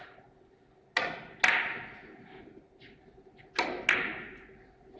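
Five sharp, hard clicks: a faint one, then two pairs about half a second apart. Each rings out briefly in a large hall.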